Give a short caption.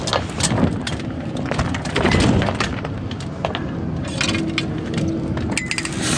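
Hobie 16 catamaran's sails and rigging during a jibe in very light wind: sail cloth rustling, with a run of clicks and knocks from the fittings and mainsheet blocks.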